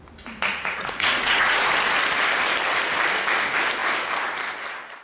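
Audience applauding, starting about half a second in and quickly filling out, then cut off abruptly near the end.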